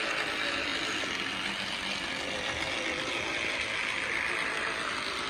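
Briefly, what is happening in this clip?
HO scale Rivarossi IHC 2-8-2 Mikado model steam locomotive running along the track, a steady whir of its motor and wheels on the rails.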